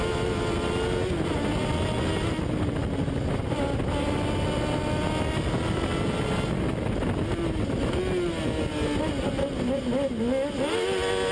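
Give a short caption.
Fiat 500 race car's Kawasaki ZX-12R inline-four motorcycle engine at racing speed, its pitch rising and dropping repeatedly as it is revved and backed off, over steady road and wind noise.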